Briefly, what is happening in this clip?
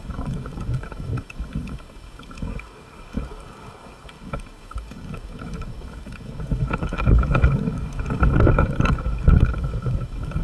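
Muffled underwater sound picked up inside an action camera's waterproof housing: low rumbling and scattered knocks and clicks as a speared fish is handled on the spear shaft.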